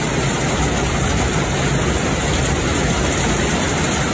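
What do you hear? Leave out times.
Heavy rain falling steadily on a bell tent's rain canopy and the wet ground, with water pouring off the canopy edge.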